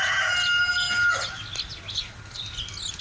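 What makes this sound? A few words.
rooster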